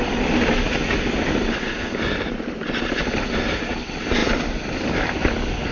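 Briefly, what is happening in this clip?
Intense M16 downhill mountain bike descending a dirt forest trail: tyres on dirt and the frame, chain and parts rattling and clattering over roots and rocks, with many small knocks.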